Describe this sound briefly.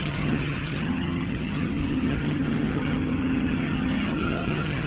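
Several motocross bikes riding at speed, their engines revving up and down. Overlapping engine notes rise and fall in pitch.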